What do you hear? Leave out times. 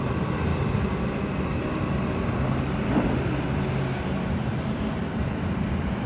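Hitachi ZX350LC-6 excavator's Isuzu diesel engine running steadily while the boom and bucket are worked hydraulically, with a few short knocks along the way.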